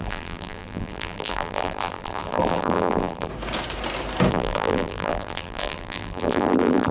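Plastic snack and instant-noodle packets crinkling and rustling as they are handled and packed into plastic storage bins, with small knocks and clicks of the bins; louder rustling about two and a half seconds in and again near the end.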